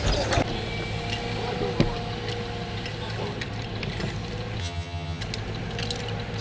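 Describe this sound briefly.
Outdoor field ambience of soldiers: indistinct voices talking in the background, with scattered clicks and knocks of gear and a steady low hum beneath.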